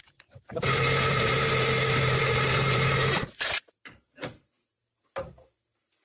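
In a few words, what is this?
electric motor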